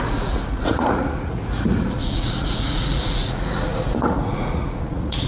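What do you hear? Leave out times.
Chalk and a hand working on a chalkboard: rubbing and scraping strokes across the board come in patches, with a few sharp chalk taps in between.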